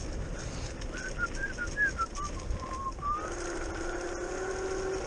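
Riding noise of an electric scooter on a path: wind rumbling on the microphone. A run of short whistle-like notes falls in pitch about a second in, then gives way to a steady whine, and a brief falling glide comes near the end.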